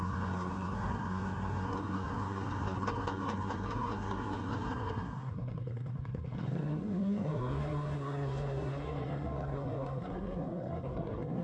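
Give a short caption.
Supercharged engine of a rock bouncer revving hard and easing off over and over as it climbs, its pitch rising and falling with the throttle.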